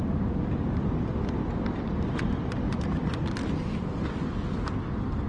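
Wind noise buffeting an outdoor body-worn camera microphone, heaviest in the low end, with a few sharp clicks from hands handling a camera and lens filter on a tripod. The sound cuts in suddenly.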